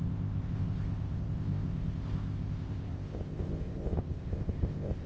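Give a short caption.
Nordhavn 55 trawler's diesel engine running with a steady low drone while underway, with wind buffeting the microphone and water rushing along the hull.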